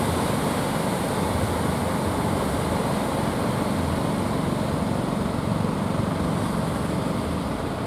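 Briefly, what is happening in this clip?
Surf breaking on the shore mixed with the steady drone of fishing boats' engines running out on the water.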